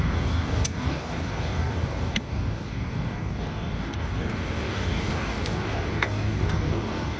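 Steady low rumble of street traffic, with a few sharp clicks of a steel knife against a plastic cutting board as a toasted sandwich is cut.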